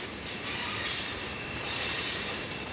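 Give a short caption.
Loaded Herzog ballast hopper cars of a rock train rolling past.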